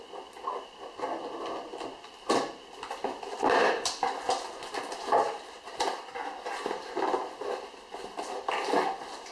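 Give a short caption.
Knife slicing and scraping through packing tape on a cardboard box, with irregular rustling and handling knocks of the box.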